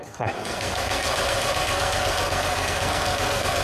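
Honda scooter's electric starter cranking the engine steadily for nearly four seconds without it firing: a crank-but-no-start condition.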